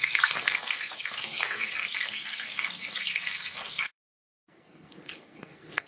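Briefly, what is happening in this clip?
Fish steaks deep-frying in hot oil in a wide iron kadai, a steady sizzle.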